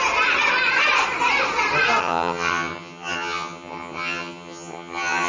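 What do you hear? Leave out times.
A crowd of young children in a classroom calling out at once, many high voices overlapping, while they raise their hands to be picked.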